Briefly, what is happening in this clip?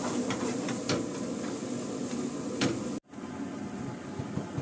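Food sizzling in a steel kadai over a high-flame commercial gas burner, a steady hiss.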